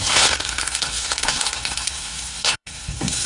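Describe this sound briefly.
Eggplant slices sizzling and crackling in hot oil in a nonstick frying pan. The sizzle swells as fresh slices go in.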